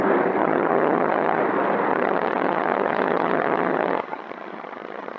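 CB radio static through a base station's speaker, a steady hiss that drops to a quieter hiss about three and a half seconds in.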